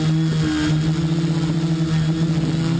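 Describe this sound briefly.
Quadcopter's electric motors and propellers buzzing steadily at close range, heard from the onboard camera. The pitch wavers and dips a few times as the craft hovers low.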